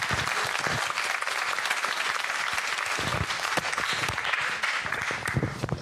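Audience applauding at the close of a talk, a steady patter of many hands clapping that cuts off abruptly near the end.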